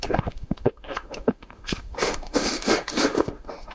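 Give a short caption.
Close-miked eating: a person chewing mouthfuls of rice with raw marinated swimming crab.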